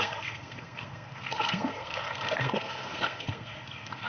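Shallow floodwater splashing softly and trickling as bamboo cone fish traps are pushed down into it and people wade knee-deep, with a louder splash right at the start.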